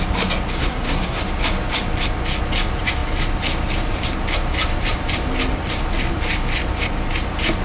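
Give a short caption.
Small paintbrush scratching and dabbing paint onto a sculpted tree model's rough base: a quick, uneven run of short bristle strokes close to the microphone, over a faint steady hum.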